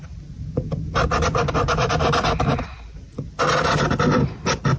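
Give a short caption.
Sharpie permanent marker scratching across printed paper in irregular strokes, some short and quick.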